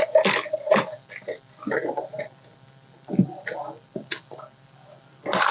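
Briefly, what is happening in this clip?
Collapsible net trap with wire hoops being hauled aboard a small boat and shaken out: irregular bursts of rustling and clattering of mesh and hoops, with water dripping off the net.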